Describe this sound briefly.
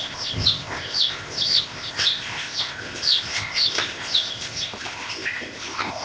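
Chicks peeping.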